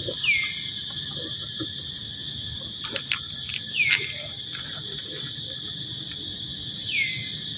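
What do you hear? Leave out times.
Steady high-pitched insect drone.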